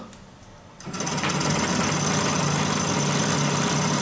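Hand-cranked demonstration generator, its contacts set to work as a dynamo, being spun up: a rapid, steady mechanical rattle that starts about a second in and quickly comes up to speed.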